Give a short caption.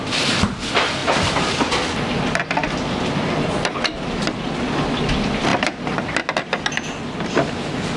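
Metal wok ladle and utensils clanking and knocking against a wok in irregular clusters, over a steady rush of kitchen burner and ventilation noise.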